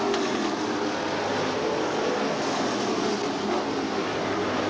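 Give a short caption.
IMCA stock car V8 engines racing around a dirt oval.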